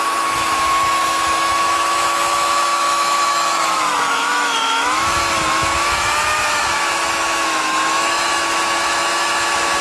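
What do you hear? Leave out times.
Makita corded electric chainsaw cutting through a thick log: a steady motor whine whose pitch sags several times as the chain bites into the wood.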